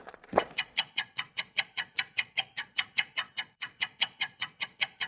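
One soft knock about half a second in, then rapid, perfectly even ticking, about six ticks a second, like a fast clock.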